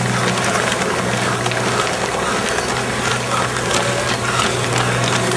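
Footsteps of several runners on an asphalt path, many quick irregular steps, over a steady low hum.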